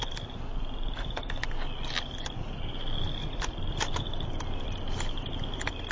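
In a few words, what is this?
frog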